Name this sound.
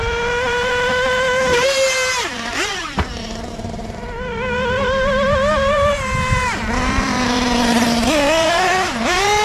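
nitro engine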